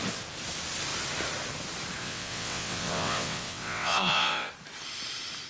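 A man breathing hard and groaning as he lies in bed. About four seconds in there is a sudden loud gasp that drops in pitch, and the sound cuts off just before the end.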